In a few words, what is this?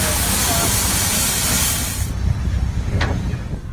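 steam locomotive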